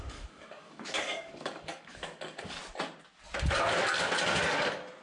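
Building work on temporary supports for attic stairs: scattered clicks and knocks from handling tools and profiles. About three seconds in comes a low thump, followed by a louder noisy burst lasting about a second and a half.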